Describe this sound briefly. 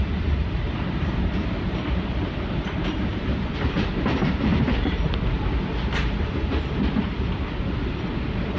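Amtrak Acela Express train running, heard from inside a passenger car: a steady low rumble broken by several bursts of clicking clatter from the wheels on the track.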